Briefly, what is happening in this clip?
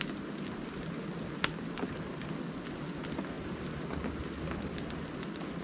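Steady rain falling on a camping tarp.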